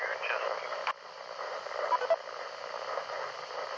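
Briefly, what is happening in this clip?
CommRadio CR-1a shortwave receiver's speaker giving band hiss and static mixed with garbled voices while it is tuned across the 40-metre band.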